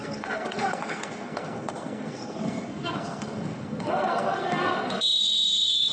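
A basketball bouncing on a wooden gym court amid players' voices, then a referee's whistle gives one long, shrill blast near the end, the loudest sound.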